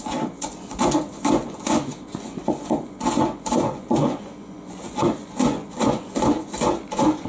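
Chef's knife slicing spring onions on a plastic cutting board: steady strokes about two to three a second, each ending in a tap on the board, with a short pause about halfway through.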